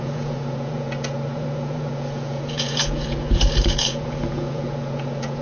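Go stones clicking as they are handled and set down on a wooden Go board: a lone click, then two short clusters of sharp clacks about two and a half and three and a half seconds in, the second with a dull thud, over a steady low hum.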